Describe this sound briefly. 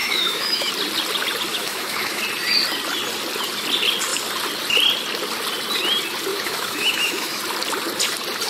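A stream running steadily, with small birds chirping now and then.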